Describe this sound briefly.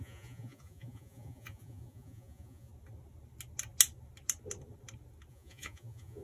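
Plastic parts of a Zoids HMM Death Stinger model kit clicking and knocking as they are handled and fitted together on a desk: faint, scattered sharp clicks.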